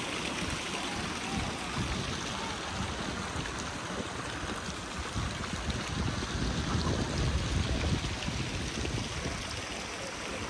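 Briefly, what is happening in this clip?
Steady rushing noise like running water.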